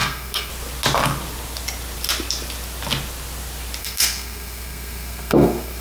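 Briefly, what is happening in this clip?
Steamed blue crab shells being cracked and pulled apart by hand: irregular sharp cracks and snaps.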